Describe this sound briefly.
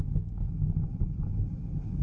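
Steady low rumble of wind buffeting a bike-mounted camera's microphone, mixed with the tyres rolling and bumping over a dirt trail, as a mountain bike is ridden.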